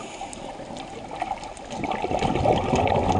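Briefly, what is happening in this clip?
Scuba diver breathing through a regulator underwater: long bubbling rumbles of exhaled air, with a short hiss of inhaled air between them, about three breaths.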